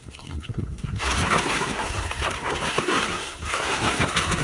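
Shallow muddy water splashing as a hand swishes a plastic toy shotgun back and forth through it to wash off the mud. After a few light clicks, the splashing starts about a second in and keeps going, with a brief let-up about three and a half seconds in.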